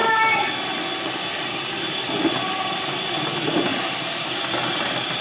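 Electric hand mixer running at a steady speed, its beaters whisking thin cake batter in a glass bowl: a constant motor whine. A short high-pitched voice sounds over it at the very start.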